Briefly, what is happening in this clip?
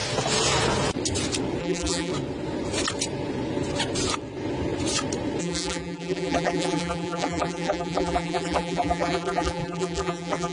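Kitchen sounds of utensils clicking and tapping against a glass bowl and a non-stick frying pan over a steady background noise.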